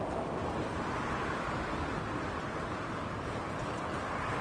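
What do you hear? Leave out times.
Freight train of enclosed autorack cars rolling past close by: a steady, loud rolling noise of steel wheels on the rails with a low rumble underneath.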